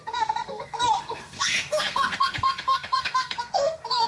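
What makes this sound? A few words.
baby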